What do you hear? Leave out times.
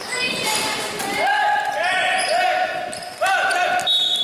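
Basketball being played.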